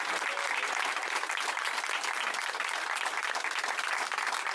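A crowd applauding steadily, many hands clapping at once.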